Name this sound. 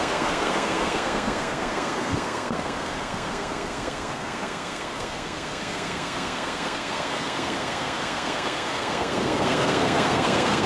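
stream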